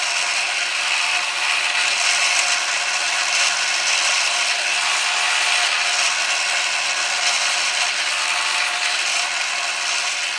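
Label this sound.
drill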